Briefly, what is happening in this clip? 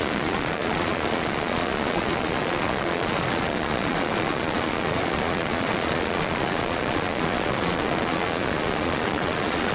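Creek water running over sandstone ledges and small cascades: a steady, even rush.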